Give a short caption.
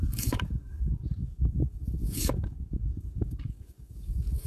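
Kitchen knife cutting through raw carrot and knocking on a wooden cutting board.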